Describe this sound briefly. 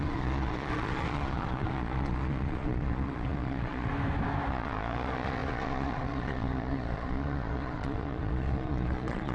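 Bicycles rolling along a paved path with a steady hum from knobby tyres on tarmac, drifting slightly in pitch with speed.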